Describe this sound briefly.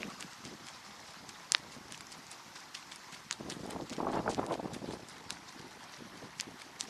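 Footsteps walking over dry fallen leaves on a dirt path: a run of light crunches and clicks.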